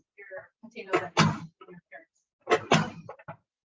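Kitchen knife chopping vegetables on a cutting board: a few short, sharp knocks, coming in two pairs about a second and a half apart.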